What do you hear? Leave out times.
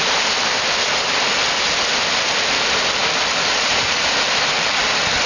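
Small creek waterfall and cascade: water rushing and splashing steadily over rocks.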